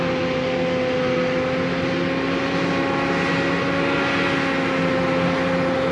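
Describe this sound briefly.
Farm machinery running steadily, a diesel tractor engine and forage harvesting equipment, with a continuous hum whose pitch drifts slightly.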